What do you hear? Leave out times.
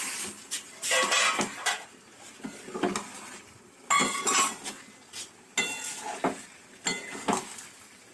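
A spatula stirring chickpeas and potatoes in masala gravy in a metal wok (kadhai).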